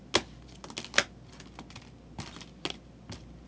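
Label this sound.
card holders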